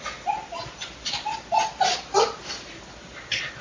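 A dog whining faintly in a string of short, high whines, with a few soft taps.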